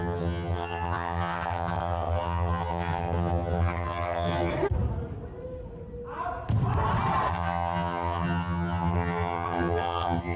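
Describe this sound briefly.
Volleyball rally in a large sports hall: players shouting calls to each other, with repeated short thuds of the ball being struck.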